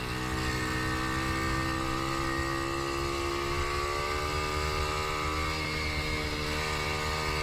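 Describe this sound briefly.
Ohvale mini GP bike's single-cylinder four-stroke engine heard from on board at racing speed, its pitch rising and falling with the corners.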